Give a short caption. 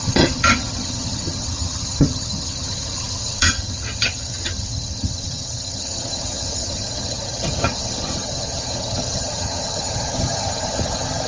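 Steel tire spoons clinking and knocking against a 19.5-inch truck wheel rim as the tire bead is levered over it: a scattering of sharp metal clinks.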